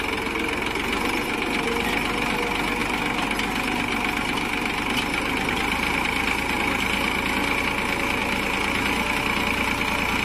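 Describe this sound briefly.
Tractor engine running steadily, driving a PTO-powered post hole digger whose auger bores into soil. A steady high whine runs through it.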